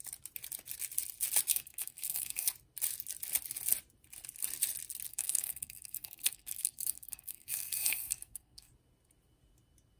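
A plastic wrapper being crinkled and torn open to free a stirring straw: an irregular run of crackles and rips that stops about eight and a half seconds in.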